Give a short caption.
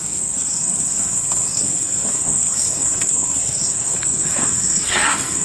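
Insects droning in one steady high-pitched tone.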